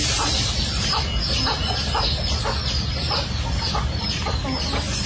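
Chickens clucking, short repeated calls a few times a second, over a low steady rumble.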